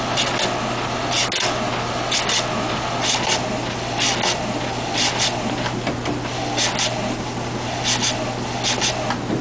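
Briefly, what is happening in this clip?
Inkjet printer printing a page.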